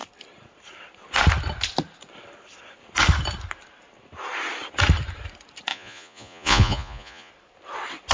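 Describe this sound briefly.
Tuatahi work axe chopping into an old, semi-dry, partly frozen sugar maple log.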